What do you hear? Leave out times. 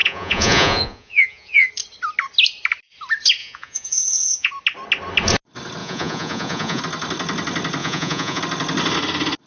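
Birds chirping in short gliding calls.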